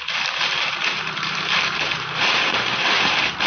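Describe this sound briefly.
Plastic bag crinkling and rustling as hands rummage through it.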